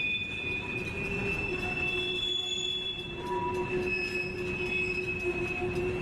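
Freight cars (tank cars and covered hoppers) rolling past over a steady low rumble, their wheels giving off a shrill, sustained squeal in several high tones that waver and shift in pitch: flange squeal as the train takes the curve merging off the CSX Monon Subdivision.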